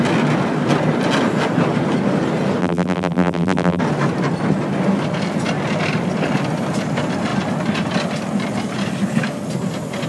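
Small steam saddle-tank shunting locomotive and its wagons rolling slowly past on the rails, steel wheels rumbling with a steady clatter of clicks, growing fainter toward the end.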